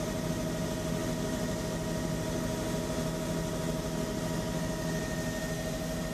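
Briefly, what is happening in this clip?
Aircraft engine running at a steady cruise, heard from inside the cabin as a constant loud drone with an unchanging pitch.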